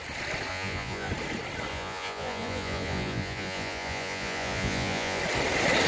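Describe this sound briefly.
Small waves washing up a sand beach.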